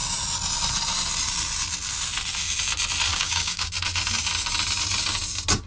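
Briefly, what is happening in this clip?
Oil-fed glass cutter's hardened wheel scoring a sheet of glass along a steel rule.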